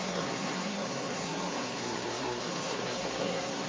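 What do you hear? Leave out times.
Steady electrical hum with many overtones over a constant hiss, unchanging throughout, with no other sound.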